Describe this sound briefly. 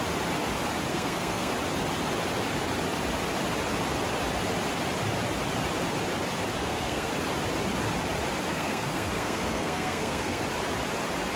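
The Aare river's fast water rushing through the gorge.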